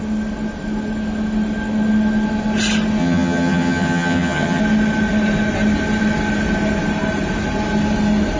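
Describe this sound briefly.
An Indian Railways WAG-12B electric freight locomotive passing close by with its freight wagons: a steady low hum with higher whining tones, growing louder as it draws level.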